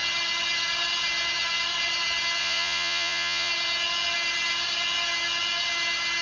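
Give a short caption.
Corded electric drill driving the screw of a 2-ton car tilter, lifting one side of a car.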